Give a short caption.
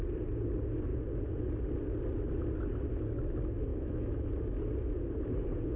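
Road bike at speed: a loud, steady rush of wind over the handlebar-mounted camera's microphone, mixed with tyres rolling on asphalt.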